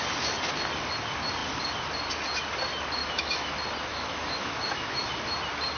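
A small bird repeating a high two-note call, about three times a second, over a steady outdoor hiss. A few light clicks of a fork against a metal camp pan.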